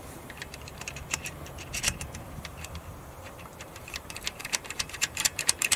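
Light metallic clicks and taps of a steel socket extension and an injector hold-down clamp being worked into place on a common-rail diesel injector. The clicks are scattered at first and come in quick irregular runs near the end.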